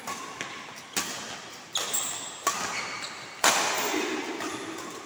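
Badminton rally: rackets striking the shuttlecock about four times, roughly once a second, each sharp hit echoing in the hall, the loudest a little past the middle. Short high squeaks of court shoes come between the hits.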